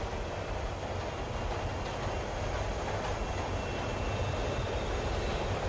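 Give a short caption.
Subway train running through a tunnel: a steady rumble of wheels on rails that grows slightly louder.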